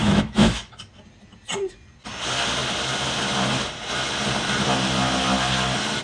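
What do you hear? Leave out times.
Ryobi cordless power tool driving a bolt to mount a bracket.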